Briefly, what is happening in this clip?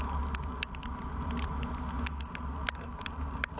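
Low, steady rumble of wind and road vibration on a bicycle-mounted camera riding a wet road in heavy rain, with many sharp ticks of raindrops striking the camera.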